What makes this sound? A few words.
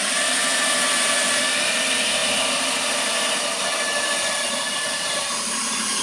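cordless drill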